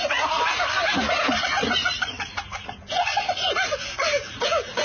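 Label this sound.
laughter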